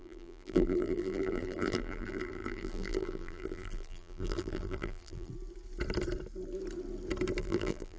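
Underwater gurgling and bubbling over a steady hum, heard through a waterproof camera's housing, as a fish is speared and thrashes on the spear. The noise jumps up suddenly about half a second in and then comes and goes in rough bursts.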